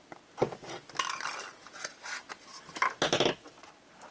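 Hand-handling noises of small metal parts on an RC tank hull: a steel support brace and its screw being fitted, with light clicks and rubbing and one louder clatter about three seconds in.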